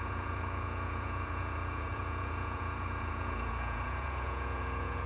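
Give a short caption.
BMW R1200 GS Adventure's boxer twin engine running while the motorcycle rides along, heard close up from low on the bike; the engine pitch rises and falls with the throttle.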